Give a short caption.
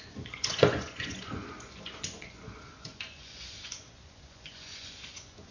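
HeadBlade S4 Moto razor scraping through shaving cream and stubble on a scalp in short, faint strokes.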